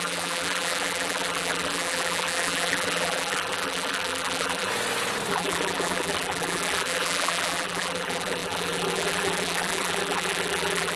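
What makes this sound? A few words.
aircraft engine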